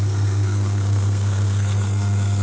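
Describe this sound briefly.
Engine of a tracked paddy-field machine running steadily, a low throbbing hum.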